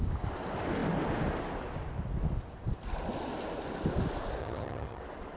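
Small sea waves breaking and washing up the beach in two surges, the second starting suddenly about two and a half seconds in, with wind rumbling on the microphone.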